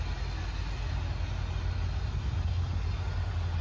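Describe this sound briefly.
Low, steady diesel rumble of an approaching slow freight train led by an EMD SD9043MAC and a CSX ST70AH locomotive, slowly getting louder as the train draws nearer.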